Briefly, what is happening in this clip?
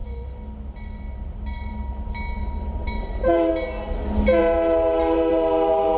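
Multi-chime air horn of an approaching diesel freight locomotive, sounded in the grade-crossing pattern: long, long, short, long.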